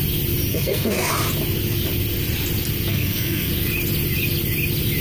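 Outdoor background with a steady low hum and faint, short high chirps repeating through the middle, plus one brief sound rising in pitch about a second in.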